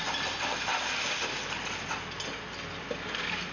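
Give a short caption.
High-reach demolition excavator running its diesel engine while its jaws tear at a concrete-frame building, with concrete crunching and rubble falling.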